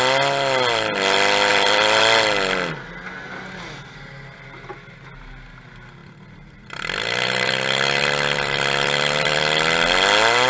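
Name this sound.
car engine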